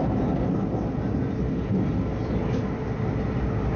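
Brightline passenger train running at speed, heard from inside the coach: a steady rumble of wheels on rail with a faint steady hum.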